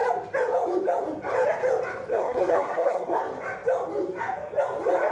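Dogs in a shelter kennel block barking, a constant overlapping chorus of barks and yips with no pause.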